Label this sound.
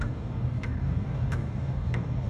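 pendulum clock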